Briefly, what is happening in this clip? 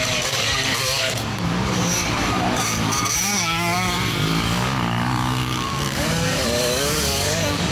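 Several vintage dirt bike engines revving and riding past, their pitch rising and falling as they accelerate and back off.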